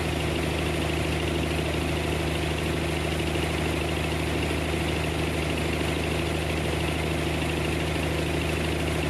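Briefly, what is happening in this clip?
Band sawmill running steadily with a low mechanical hum.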